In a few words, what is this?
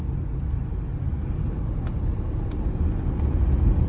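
vehicle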